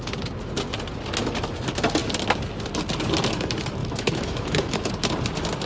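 Hail and heavy rain pelting a car's roof and windshield, heard from inside the car: a dense, irregular patter of sharp ticks over a steady hiss.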